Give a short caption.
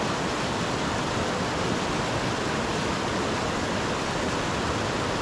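River rapids rushing over rocks: a loud, steady wash of white water.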